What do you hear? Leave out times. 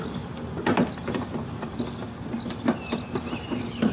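Small hand ratchet clicking in scattered strokes and short runs as it unscrews the bolts holding a plastic fender liner to the bumper.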